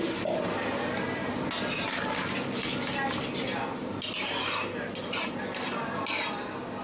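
Spatula stirring a watery curry in a pan, scraping and knocking against the pan in irregular clinks.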